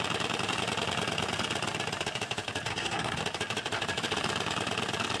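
A stiff piece of card clipped to a bicycle frame, flapping against the spokes of the spinning rear wheel: a loud, steady, very rapid clatter that imitates a motorbike engine.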